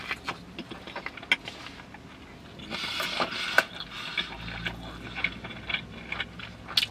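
Close-up chewing and mouth sounds of a man eating a grilled chicken breakfast sandwich: a bite, then many small wet clicks and smacks, with a louder stretch of chewing about two and a half seconds in. A faint low steady hum runs underneath.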